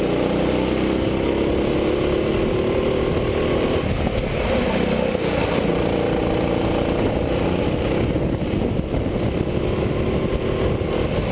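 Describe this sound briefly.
Go-kart's small engine heard from the driver's seat, its pitch climbing and dropping repeatedly as the kart accelerates and slows around the track.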